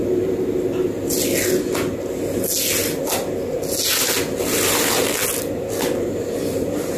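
Adhesive Vestige detox foot patch being peeled off the sole of a bare foot: several short tearing, rustling sounds over about four seconds, with a few light clicks, over a steady low hum.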